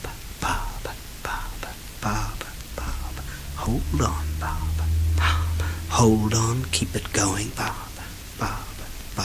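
A man whispering in a quiet, rhythmic pattern of short breathy bursts, with no clear words. A low steady hum swells underneath through the middle, and a brief voiced sound comes about six seconds in.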